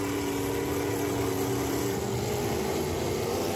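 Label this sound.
truck engine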